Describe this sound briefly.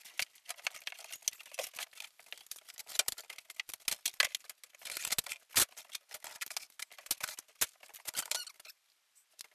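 Metal tools and parts being handled on a workbench.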